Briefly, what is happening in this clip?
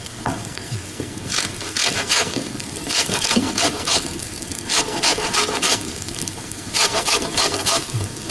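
Lemon rind being grated on a metal box grater: quick rasping strokes.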